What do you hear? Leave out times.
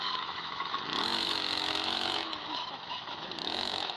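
Small moped engine revving up and down as it is ridden, in several rising-and-falling surges.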